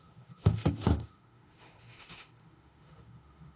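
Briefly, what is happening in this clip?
Handling noise from a smartphone being held and tapped.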